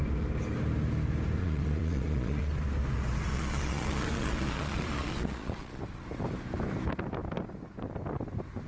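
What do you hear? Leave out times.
Car engine and road noise heard from inside the moving car: a steady low drone.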